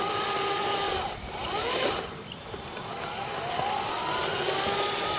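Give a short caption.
Radio-controlled model Liebherr 634 crawler loader working: its electric motors whine, rising and falling in pitch as it drives on its tracks.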